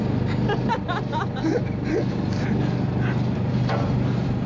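A boat's engine running at a steady low hum. Faint voices sound over it in the first couple of seconds.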